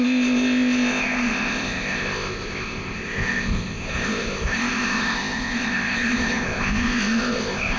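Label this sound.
snowmobile engine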